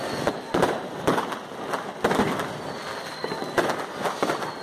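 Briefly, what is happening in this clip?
New Year's fireworks going off without pause: rockets and firecrackers make dense, irregular bangs and crackling. Now and then a short whistle falls in pitch.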